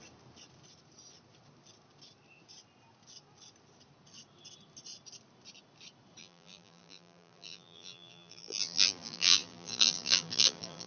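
Water from a butterfly micro-jet on a drip-irrigation line pattering onto leaves, pots and a wall as a string of irregular ticks. It is faint at first and grows louder and denser from about eight and a half seconds in.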